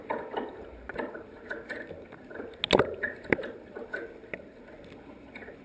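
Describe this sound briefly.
Muffled underwater sound of a swimming pool picked up by a submerged camera.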